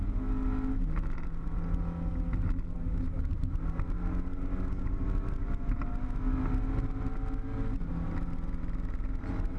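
Car engine heard from inside the cabin, pulling hard on a race track: its pitch climbs steadily as it accelerates and drops sharply at gear changes about half a second in and again about seven and a half seconds in, over a constant low road rumble.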